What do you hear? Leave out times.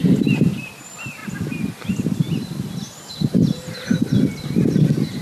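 Two dogs play-fighting, with irregular growls, grunts and scuffling that come and go in bursts.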